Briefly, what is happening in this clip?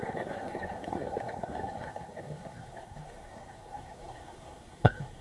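Scuba diver breathing underwater through a regulator: long gurgling rushes of exhaled bubbles alternate with shorter hissing inhalations, about two full breaths. A couple of sharp knocks come just before the first inhalation.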